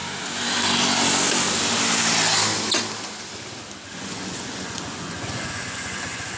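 A motorcycle passes close by, its engine and tyre noise swelling and then fading over about three seconds, with a sharp knock near the middle. Quieter engine noise of other traffic follows.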